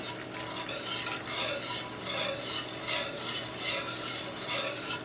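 Wire whisk beating a thick cream-and-Parmesan Alfredo sauce in a pan, a steady swishing at about two or three strokes a second.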